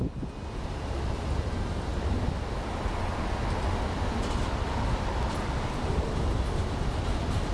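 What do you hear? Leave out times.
Freight train of empty flatcars rolling past: a steady rumble and clatter of wheels on rail, with wind on the microphone.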